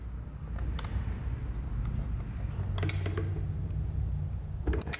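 Small metal clicks and scrapes of a bolt and nut being fitted and tightened on a lawn-mower battery's negative terminal, a few sharp clicks spaced about two seconds apart, over a steady low hum.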